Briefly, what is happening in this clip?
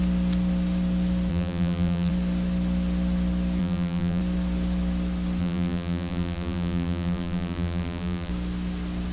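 Steady electrical mains hum, a constant low buzz with overtones and no change in pitch or level, on the audio track of a blank stretch of old videotape.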